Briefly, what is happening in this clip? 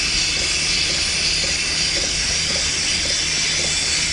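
H&K filling machine running at 110 bottles a minute, giving a steady, loud hiss.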